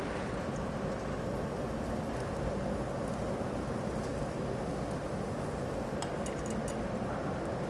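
Eel grilling over charcoal, sizzling steadily as its fat drips onto the hot coals. A few light metal clinks come about six seconds in.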